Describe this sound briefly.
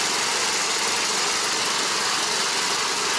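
Bars Sledopyt motorized snow tow's small air-cooled petrol engine running steadily under way, its note and loudness unchanging throughout.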